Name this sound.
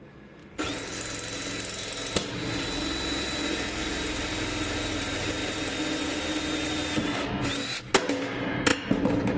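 drill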